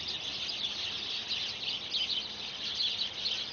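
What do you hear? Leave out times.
A large flock of birds chattering and chirping, with many short calls overlapping in a dense, unbroken din.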